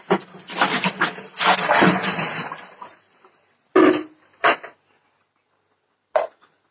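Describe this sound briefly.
Liquid churned yogurt being poured from a plastic bucket into an enamel pot, with handling noises. There are two long noisy stretches and a few short knocks in between.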